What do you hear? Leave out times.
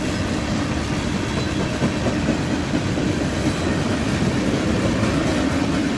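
Freight train cars, covered hoppers and tank cars, rolling past with a steady rumble and clatter of steel wheels over the rail joints.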